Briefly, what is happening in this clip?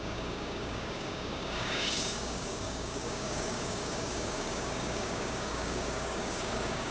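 Spray-welding torch flame hissing steadily while preheating a spindle turning in a lathe.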